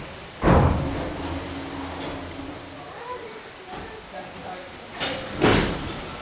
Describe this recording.
Squeaky iron gate with cascading water background